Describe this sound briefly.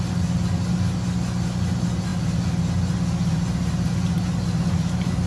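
Steady low mechanical hum of running machinery, even in level throughout.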